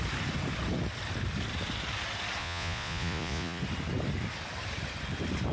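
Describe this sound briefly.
Floodwater splashing and rushing as motor vehicles drive through it, with engines running and wind buffeting the microphone.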